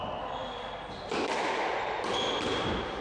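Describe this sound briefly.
Squash ball being hit.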